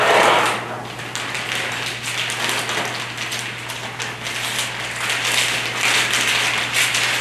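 Clear plastic umbrella canopy crinkling and rustling as it is folded and wrapped by hand, a dense crackle of small clicks that keeps going.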